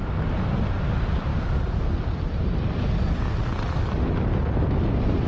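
Airflow buffeting a helmet-mounted camera's microphone during parachute canopy flight: a steady low rumble of wind noise.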